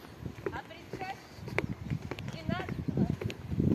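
Footsteps walking on a wooden plank boardwalk: hollow knocks at an even walking pace, a little under two a second, with voices around them.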